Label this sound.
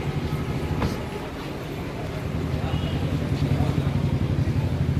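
car engine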